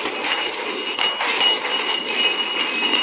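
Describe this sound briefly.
Small stainless steel cups shuffled quickly over a hard floor: a dense scraping and clinking of metal against the floor and each other, with a ringing note from the cups.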